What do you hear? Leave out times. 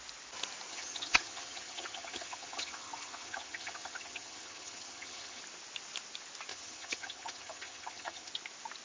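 A few sharp crackles and snaps from a wood fire over a steady hiss.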